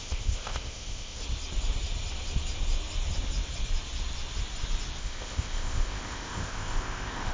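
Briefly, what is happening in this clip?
Summer insects calling in a steady, high-pitched, rapidly pulsing chorus, over a low wind rumble on the microphone.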